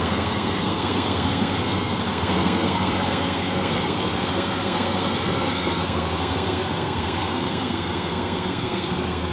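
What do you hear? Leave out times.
Ajay tracked rice combine harvester running steadily while cutting and threshing standing rice: an even, unbroken engine and machinery drone.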